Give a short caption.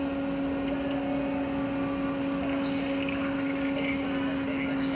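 Trains moving through a railway station.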